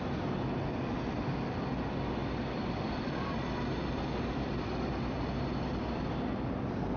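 Bremen Cathedral's church bells ringing, heard close up from inside the bell tower as a steady, dense, unbroken clangour.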